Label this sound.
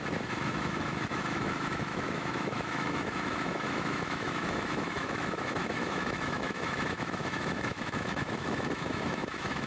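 motorcycle engine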